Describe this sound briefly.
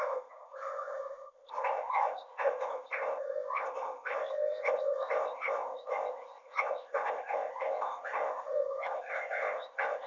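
Several hunting dogs barking and howling together in rapid, overlapping volleys.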